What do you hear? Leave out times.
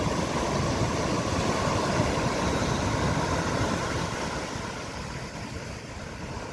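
Pacific Ocean surf: waves breaking and washing in a steady rushing hiss.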